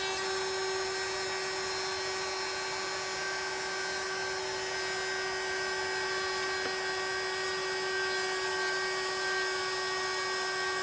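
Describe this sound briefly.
Battery-powered electric air pump starting up and running steadily while inflating an inflatable boat through its hose.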